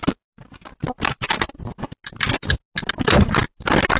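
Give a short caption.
Irregular clicks, taps and scratchy rustles close to the microphone, coming in clusters with short silent gaps between them.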